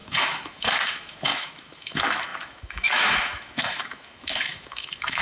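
Footsteps crunching over fallen ceiling plaster and debris on a floor, about two steps a second, with one louder crunch about halfway through.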